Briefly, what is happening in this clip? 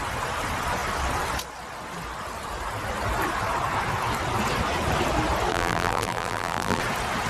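A cast-iron kazan of plov rice boiling hard with its heat source going beneath it.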